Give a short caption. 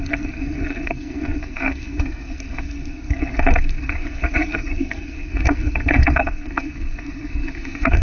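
Water rushing and splashing along the hull of a sailboat moving at speed, with irregular slaps of spray hitting the boat and camera over a steady low hum.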